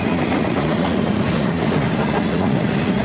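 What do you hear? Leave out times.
Double-stack intermodal freight train's loaded well cars rolling past, steel wheels running on the rails in a steady rumble with a constant low hum.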